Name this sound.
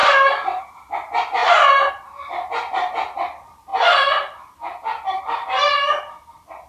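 chicken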